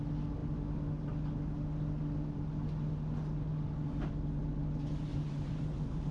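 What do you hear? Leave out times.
Fishing boat's engine running with a steady low hum and a few light knocks over it.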